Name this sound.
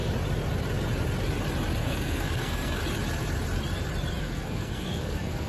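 SUV engine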